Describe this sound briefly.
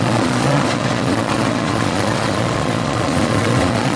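Several rally cars' engines running together while the cars sit stationary on a starting grid, a steady blend of engine tones with no big revs.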